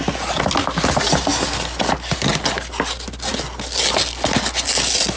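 USPS flat rate mailing envelope crinkling and crackling as hands grip and work it open, a busy run of small crackles that grows denser about two thirds of the way through.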